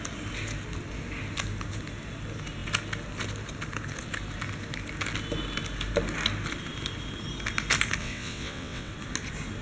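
Clear plastic blister tray and cardboard sleeve of earphone packaging crinkling and clicking as they are handled, with a cluster of sharper clicks about three-quarters of the way through, over a steady low hum.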